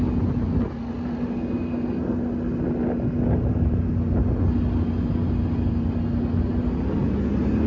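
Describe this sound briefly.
ATV engine running on a trail, its pitch holding steady for long stretches and shifting with the throttle.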